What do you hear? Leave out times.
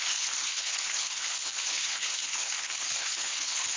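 Batter-coated chicken pieces deep-frying in hot oil in a pan, a steady sizzle and crackle of bubbling oil.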